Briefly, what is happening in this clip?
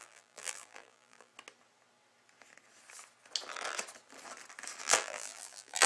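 Plastic shrink wrap crinkling and tearing as it is pulled off a cardboard hockey card box, with sharp rustles and clicks from handling the box.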